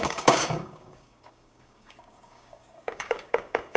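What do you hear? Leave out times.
Kitchen utensils and containers being handled.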